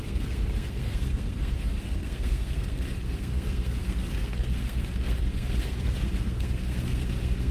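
A car driving on a wet road in rain, heard from inside the cabin: steady low engine and tyre noise, with a hiss of rain and road spray over it.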